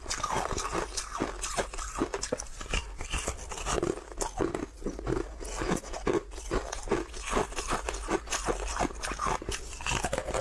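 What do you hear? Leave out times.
Close-up crunching and crackling of frozen cola ice being bitten and chewed, a dense run of sharp cracks that goes on without a break.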